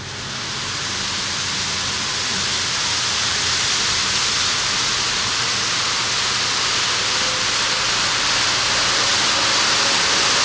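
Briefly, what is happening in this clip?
A model 500 Series Shinkansen train running through a model station, its wheels and motor making a steady hiss.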